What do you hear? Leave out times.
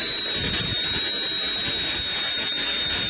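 High-speed dental handpiece whining steadily as its bur cuts a crown preparation on an upper central incisor, the pitch dipping slightly now and then as it bears on the tooth.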